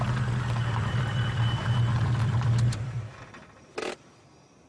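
Car engine running with a steady low hum that fades away about three seconds in. A brief sharp noise follows, then near silence.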